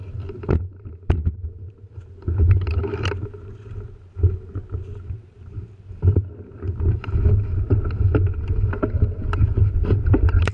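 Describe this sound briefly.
Mountain bike riding down a dirt singletrack: a steady low rumble of tyres and wind, broken by frequent sharp clicks and knocks as the bike rattles over bumps, sticks and loose ground.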